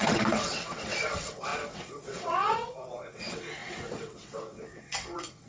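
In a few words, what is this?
ceiling fan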